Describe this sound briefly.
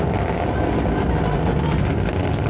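Long March 7 rocket's engines roaring during ascent: a continuous deep rumble with crackling running through it.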